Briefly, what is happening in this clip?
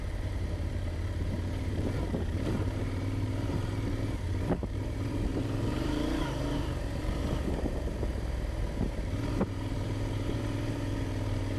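Big adventure motorcycle engine running steadily while riding, with rushing wind noise on the microphone.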